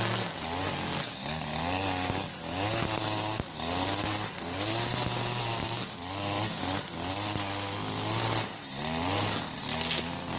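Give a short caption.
Backpack brush cutter's engine running, its pitch rising and falling over and over as the throttle is opened and eased, while the cutting head cuts through tall, overgrown grass.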